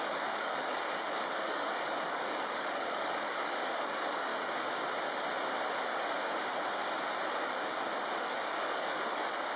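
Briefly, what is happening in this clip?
Whitewater cascade of a mountain waterfall rushing over rock into a pool: a steady, even roar of falling water that does not change.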